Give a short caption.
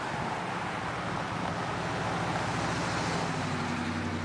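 Road traffic passing on a town bridge over a steady rushing background.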